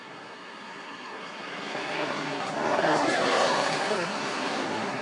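A motor vehicle passing close by: a steady engine hum with road noise that grows louder over the first three seconds, then holds.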